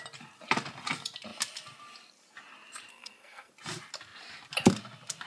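Close-up mouth sounds of biting into and chewing a lemon wedge: scattered, irregular wet clicks and smacks. A loud voice cuts in near the end.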